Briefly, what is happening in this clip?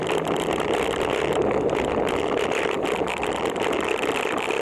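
Bicycle rolling over rough, cracked asphalt, heard through a bike-mounted camera.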